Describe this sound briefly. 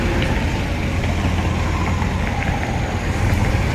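Diesel truck engine running steadily.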